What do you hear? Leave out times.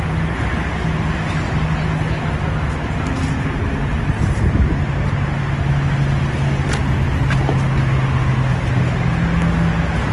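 Steady low rumble of vehicle noise, with no clear start or stop.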